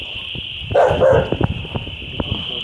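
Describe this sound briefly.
A dog barking, about five short barks at irregular intervals, over a steady high-pitched drone.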